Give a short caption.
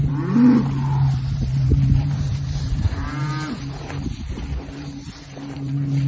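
Cattle calling.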